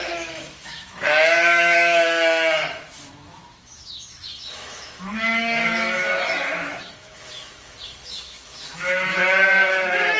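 Sheep bleating: a few long, wavering bleats a couple of seconds apart, one tailing off just after the start and others about a second in, around the middle and near the end.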